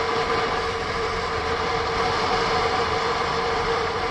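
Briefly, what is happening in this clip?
Onboard sound of a Honda NC750S DCT motorcycle under way: the parallel-twin engine and wind noise with a steady whine.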